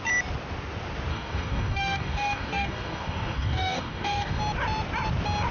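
Paragliding variometer beeping in short, evenly spaced beeps, the sound it makes while the glider is climbing in lift. The beeps pause for about a second and a half, then resume, creeping slightly higher in pitch near the end. Wind rushes over the microphone in gusts underneath.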